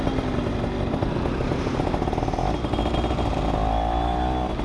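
Yamaha F1ZR's 110 cc two-stroke single-cylinder engine with a CLD C1 stainless aftermarket exhaust, running under throttle on the move; its note climbs steadily in pitch in the last second or so as the bike accelerates to overtake.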